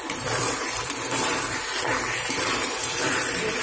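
Chicken pieces frying and sizzling in sauce in a pan while a metal slotted spatula stirs them, with a few clinks and scrapes of the spatula against the pan.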